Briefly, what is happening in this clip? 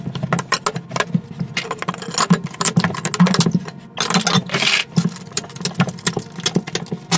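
Hand work while setting large floor tiles: irregular scraping and rubbing of a trowel and tiles on mortar, among many small clicks and taps of plastic leveling-system clips and wedges.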